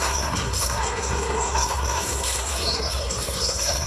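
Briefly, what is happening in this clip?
Komatsu D30P crawler bulldozer working, its diesel engine running steadily under load while the steel tracks squeal and clank.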